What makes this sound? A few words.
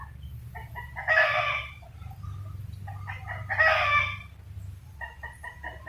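rooster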